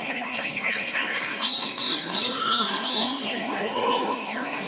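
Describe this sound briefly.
Wild birdsong: many birds chirping and trilling.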